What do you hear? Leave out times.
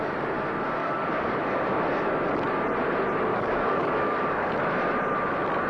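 Steady engine noise of a tractor-mounted mist sprayer spraying rubber trees against downy mildew, with a faint high whine that wavers slightly in pitch.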